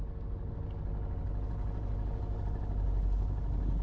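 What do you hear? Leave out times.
Boat motor running under a heavy low wind rumble on the microphone.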